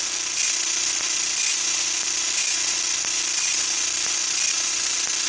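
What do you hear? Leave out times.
Steady electrical hum with a high hiss and faint regular ticking, the self-noise of a kite-borne camera picked up by its own microphone.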